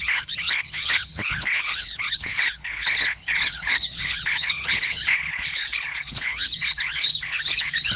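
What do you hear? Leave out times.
Dense, loud chorus of many small birds chirping and twittering over one another without a break: a bird-lure (suara pikat) recording played to draw all kinds of birds in.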